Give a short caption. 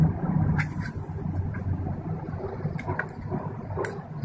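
A steady low rumble with a few scattered light clicks.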